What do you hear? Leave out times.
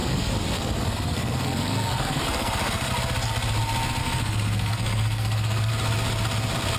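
Dirt bike engine running at a steady speed for most of the stretch.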